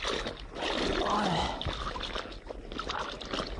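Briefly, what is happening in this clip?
Water splashing and sloshing as a large sea trout is handled in a landing net.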